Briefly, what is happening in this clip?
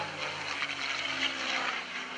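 North American P-51D Mustang's Packard Merlin V-12 engine and propeller running at power as the fighter flies past overhead.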